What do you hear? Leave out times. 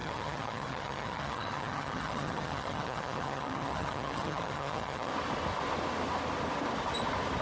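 Heavy earthmoving machinery working: diesel engines of bulldozers and dump trucks running under load with a steady mechanical rumble.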